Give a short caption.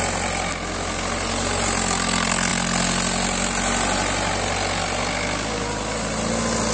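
Mahindra tractor's diesel engine running steadily as the tractor drives across rough ground.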